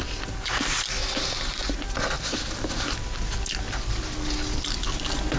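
Close-miked eating sounds: chewing a mouthful of chicken taquito, with sharp mouth and lip clicks about once a second.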